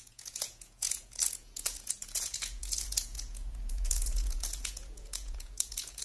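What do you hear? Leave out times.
Clear plastic shrink wrap being torn and peeled off a card deck: continuous irregular crinkling and crackling of thin plastic.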